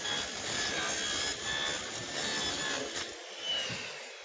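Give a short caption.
An 8 1/4-inch circular saw runs with a steady whine as it cuts through an insulated concrete form block, slicing the expanded polystyrene foam and its plastic webs.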